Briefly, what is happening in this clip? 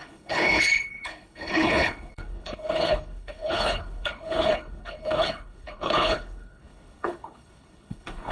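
Round hand file rasping back and forth on a steel knife blank clamped in a bench vise.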